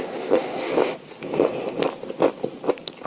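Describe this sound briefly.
Close-up crunching and chewing of pieces of edible chalk.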